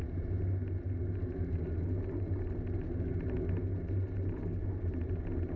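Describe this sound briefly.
Scooter engines running steadily at an even cruising speed on the move, a constant low drone with no revving or gear changes.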